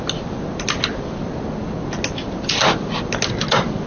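Scattered keystrokes and clicks on a computer keyboard and mouse, a dozen or so short separate clicks with gaps between them, the loudest two near the end.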